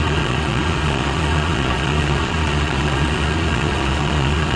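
Hardinge HC chucker lathe running with a steady hum during the facing operation on a solid brass bullet blank.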